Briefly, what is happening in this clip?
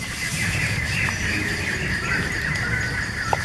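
Outdoor forest ambience: a steady high-pitched drone.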